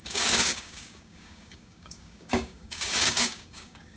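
Cloth rustling in several short bursts as a towel and swaddling blanket are handled close to the microphone, with a sharp knock near the end.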